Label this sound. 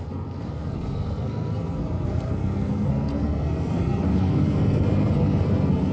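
bus engine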